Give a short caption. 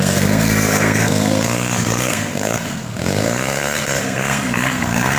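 Dirt bike engine revving hard on a muddy trail, its pitch rising and falling over and over as the rider works the throttle.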